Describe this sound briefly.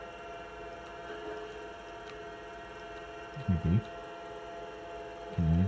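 Apple Lisa 2/10 running with a steady hum. Short, low tones sound at irregular intervals over it.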